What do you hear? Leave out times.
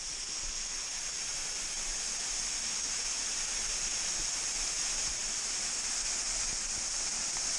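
Steady rush of a waterfall.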